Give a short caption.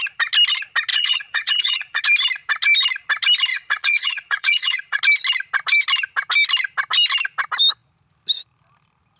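Grey francolin calling.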